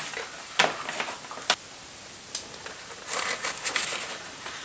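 Plastic seed-starting trays wrapped in plastic film being handled and set down on a counter: three light knocks in the first two seconds, then crinkling of the plastic wrap a little after the middle.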